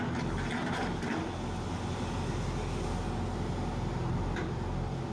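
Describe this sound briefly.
JCB 3DX backhoe loader's diesel engine running steadily as the backhoe digs.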